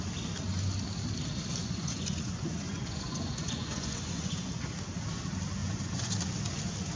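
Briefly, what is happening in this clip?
Steady low outdoor rumble with a few faint clicks.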